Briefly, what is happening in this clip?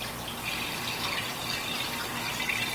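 Concentrated coolant poured from a plastic jug into a car radiator's filler neck: a steady, faint trickle of liquid with scattered small clicks and knocks from the jug.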